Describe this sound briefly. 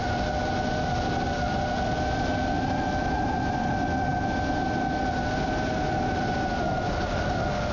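FPV drone's electric motors whining steadily in flight, the pitch drifting slightly up and down, over a steady rush of air noise.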